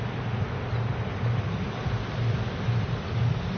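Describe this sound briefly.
Steady street traffic noise.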